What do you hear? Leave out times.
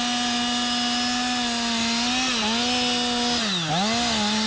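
Large two-stroke chainsaw with a long bar cutting into a big tree trunk at full throttle.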